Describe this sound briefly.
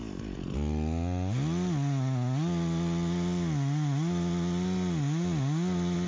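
Stihl MS 460 two-stroke chainsaw cutting into a tree trunk near full throttle, its engine note sagging and recovering as the chain bites into the wood.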